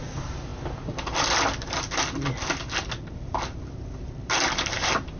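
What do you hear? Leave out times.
A clear acrylic stamp block being handled and pressed onto a paper planner page: scattered light clicks and taps of plastic on paper and desk.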